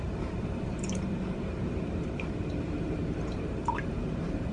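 A few faint drips of almond milk falling into a glass measuring cup, with a more distinct drop about four seconds in, over a steady low hum.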